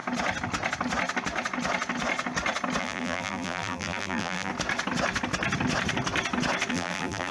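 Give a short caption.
Single-cylinder Lister stationary engine running steadily, with a fast, even beat.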